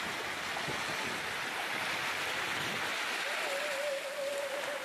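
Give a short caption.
Small sea waves breaking and washing up the shore.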